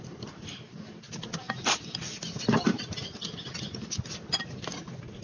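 A metal spoon clicking and scraping against a stainless steel bowl of rice as a toddler eats, in scattered small knocks. A brief, louder knock comes near the middle.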